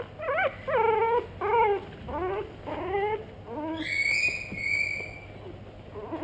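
Pug-cross puppies whimpering and yipping: about six short calls that bend up and down in pitch, then a higher, thin drawn-out squeal about three and a half seconds in, and a few faint whimpers near the end.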